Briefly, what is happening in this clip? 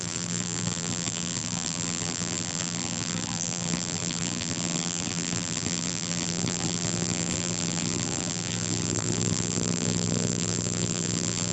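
A steady low engine drone, like a motor running, holds at an even level.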